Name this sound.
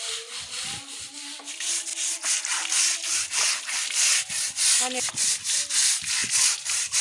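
scrub brush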